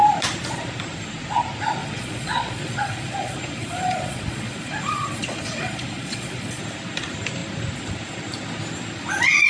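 Short animal cries repeat every half second or so, followed by a louder, longer call that rises and falls near the end. One sharp click of cutlery on the plate comes near the start.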